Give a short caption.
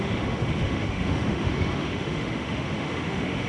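MV-22 Osprey tiltrotors running on the ground: a steady turbine whine with a few high tones over the rush of the proprotors. The level changes abruptly several times.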